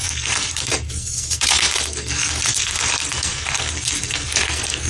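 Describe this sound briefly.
Blocks of red-dyed gym chalk being crushed and crumbled: continuous crunching and crackling with frequent sharp snaps.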